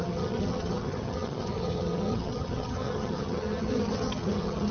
Laren, Nederland - Beehive
Internal mics Zoom H2